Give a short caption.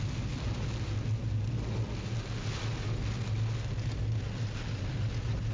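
Heavy rain drumming on a car and its tyres splashing through water on a flooded road, heard from inside the moving car over a steady low engine and road rumble.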